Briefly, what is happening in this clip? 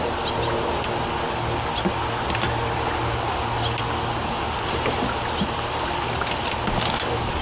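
Rod and reel being worked while playing in a hooked fish: scattered sharp clicks and ticks over a steady low hum.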